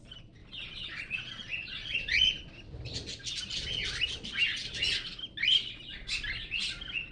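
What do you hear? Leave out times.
Cockatiels chirping continuously in an aviary, many overlapping short calls.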